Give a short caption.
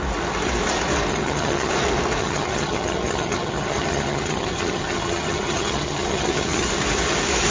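Old multi-tube ground fountain firework spraying sparks with a steady hiss.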